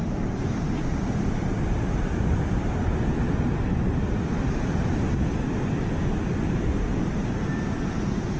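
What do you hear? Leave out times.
Pacific surf breaking and washing up a sand beach, a steady rushing, with wind buffeting the microphone.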